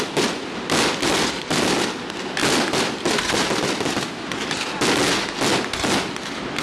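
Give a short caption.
Fireworks display in full barrage: shells and comets launching and bursting in rapid, overlapping reports with crackle.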